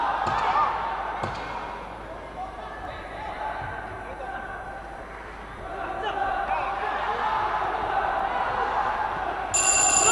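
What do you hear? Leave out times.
Voices shouting drawn-out calls again and again around a boxing ring, over scattered sharp thuds of gloves and feet on the ring.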